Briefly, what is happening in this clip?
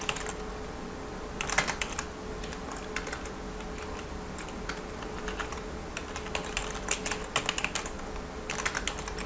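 Typing on a computer keyboard: faint key clicks in irregular runs and pauses, over a low steady hum.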